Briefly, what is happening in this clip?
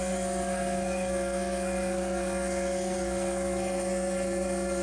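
A diesel generator running at a constant speed: an unchanging, steady drone with several fixed hum tones.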